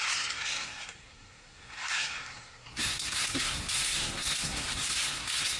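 Skinned peanuts poured from a bowl onto a baking tray, a pattering rattle that stops about half a second in. After a short pause, hands spread the peanuts across the tray in a dense run of small clicks.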